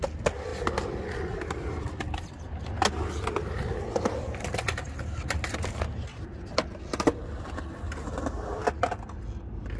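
Skateboard wheels rolling on a concrete bowl with a steady low rumble, broken by sharp clacks of the board and trucks striking concrete. About six seconds in the board shoots out from under the rider in a bail and clatters on its own.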